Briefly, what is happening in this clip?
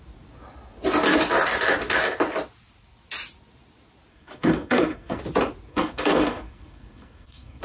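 Small toys and odds and ends being rummaged through and picked out of a plastic storage bin.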